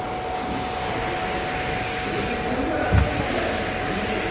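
Steady noise inside the cabin of a running car in reverse, with a continuous high warning tone from the rear parking sensors, which show an obstacle close behind. A dull thump about three seconds in.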